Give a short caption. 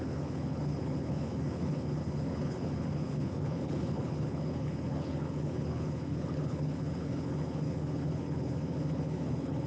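Coach bus engine and road noise heard inside the passenger cabin while driving: a steady low drone with engine hum.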